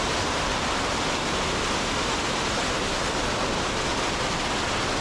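Konaka Ōtaki waterfall roaring: a steady, dense rush of falling water.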